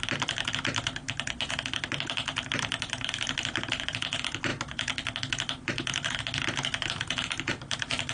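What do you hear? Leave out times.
Fast, continuous typing on a Lyn Whale Special custom mechanical keyboard with lubed H1 switches, an aluminium plate and GMK keycaps.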